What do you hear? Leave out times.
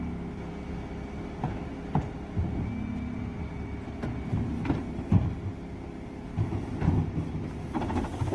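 Refuse truck idling while its Terberg OmniDe hydraulic bin lift tips and shakes two wheelie bins into the hopper and lowers them, with a faint whine and repeated sharp knocks and bangs of the plastic bins against the lift.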